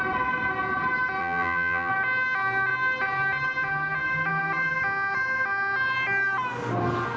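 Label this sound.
police siren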